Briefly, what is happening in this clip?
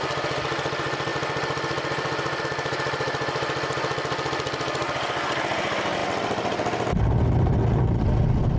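A garden tractor's small engine runs steadily.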